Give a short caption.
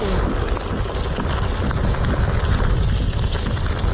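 Wind buffeting the microphone over the steady rolling noise of a one-wheeled board's tyre on wet gravel, with a heavy low rumble throughout.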